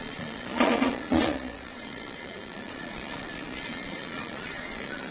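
Two short scraping strokes of a knife working a trout on a wooden chopping block, close together about a second in, over a steady background hiss.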